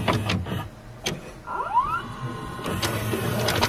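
Videocassette recorder mechanism loading and starting to play a tape: a series of sharp clicks and a faint motor whir, with a short rising whine about two seconds in.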